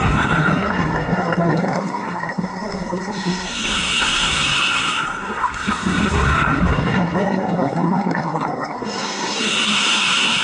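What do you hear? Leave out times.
Scuba diver breathing through a regulator underwater: a hiss on each inhale.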